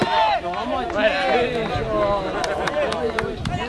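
Several rugby players shouting and calling to one another across the pitch, their voices overlapping. A few short, sharp knocks come through in the second half.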